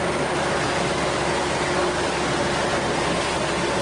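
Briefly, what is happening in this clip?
A passenger boat's engine running steadily at speed, heard from on board, with the rush and splash of river water along the hull.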